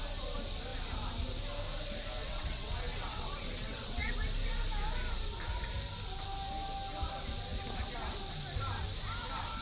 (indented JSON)
{
  "title": "Bali, New Taipei City - Hot summer",
  "date": "2012-07-01 18:08:00",
  "latitude": "25.16",
  "longitude": "121.43",
  "altitude": "6",
  "timezone": "Asia/Taipei"
}